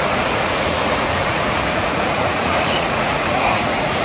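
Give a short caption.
Fast-flowing snowmelt-fed mountain river rushing, a steady even noise of water.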